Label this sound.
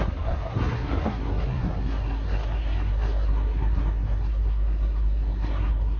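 wind and waves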